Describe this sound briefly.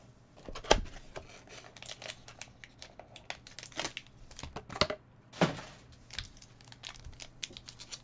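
Foil trading-card packs from a Panini Gala box crinkling and tearing as they are handled and slit open with a box cutter, with scattered rustles and a few sharp knocks.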